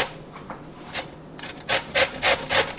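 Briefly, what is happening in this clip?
A carrot being grated on a stainless-steel box grater.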